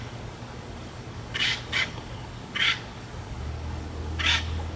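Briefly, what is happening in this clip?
Male acorn woodpecker calling.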